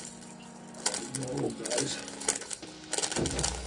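Many small resin diamond-painting drills pouring out of a plastic bag into a plastic tray, a fast run of light clicks and rattles.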